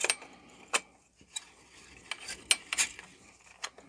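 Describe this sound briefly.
Light metallic clicks and rattles of a Browning A5 shotgun's magazine follower, spring and extension tube being handled and fed into the magazine tube.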